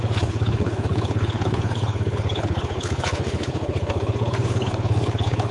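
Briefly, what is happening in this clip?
Motorcycle engine running steadily at low speed.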